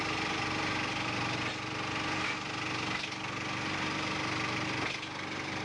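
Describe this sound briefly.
Cinemeccanica 35/70mm film projector running 70mm film, a steady mechanical clatter that dips briefly a few times.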